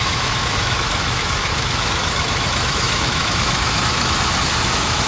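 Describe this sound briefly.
Ferguson TE20 tractor's four-cylinder engine running steadily as it pulls a mounted plough.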